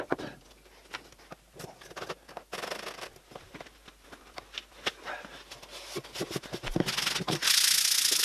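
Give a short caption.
Plywood jig parts and tools knocked, slid and rubbed on a wooden workbench, with scattered knocks and clatter.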